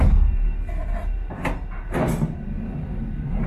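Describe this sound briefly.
Plywood drawers on metal side-mount slides being pulled open and pushed shut: a rolling, sliding noise broken by several sharp knocks as the drawers hit their stops.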